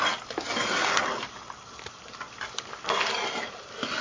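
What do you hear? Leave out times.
A spoon stirring thick, simmering dal in a metal pot, scraping and clicking against the pot in several bursts.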